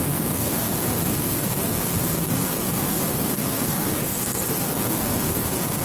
Wolbrom, Polska - insects
Zoom H4N, recording of insects in the grass.